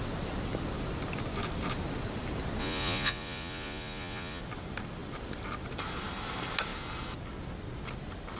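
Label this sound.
handling noise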